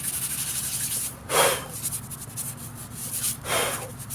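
A large rock being rocked and shifted by hand, scraping and grinding against the ground and the stones beside it. A fine, fast scratching comes first, then two louder rasps, one about one and a half seconds in and one near the end.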